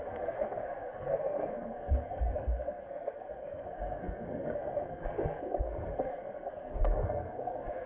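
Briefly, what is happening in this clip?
Swimmers kicking and turning in a pool, heard through an underwater camera: a steady muffled churning and gurgling of water.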